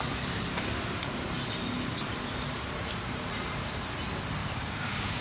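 Outdoor ambience: a steady low rumble with a few light clicks and several short high chirps.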